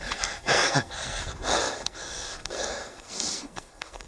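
A runner breathing hard while running uphill: quick, noisy breaths about once a second, the first two with a short voiced gasp.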